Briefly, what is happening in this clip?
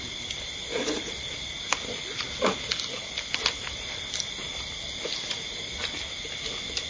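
Chewing and lip-smacking, with scattered sharp clicks, as people eat grilled duck by hand, over a steady chorus of night insects.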